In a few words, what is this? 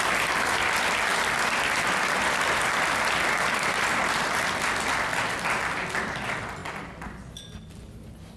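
applause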